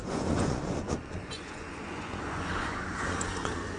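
Road traffic: a vehicle's engine with a low steady hum, heard in the open air.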